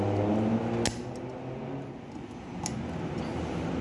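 Snap ring being fitted with circlip pliers into the groove of a steering knuckle's wheel-bearing bore: two sharp metallic clicks, about a second in and near three seconds, with a few lighter ticks between. A steady mechanical hum runs underneath.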